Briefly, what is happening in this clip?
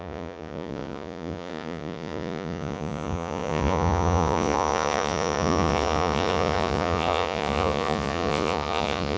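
Marine Liner rapid electric train passing close by, its wheels clacking over the rail joints.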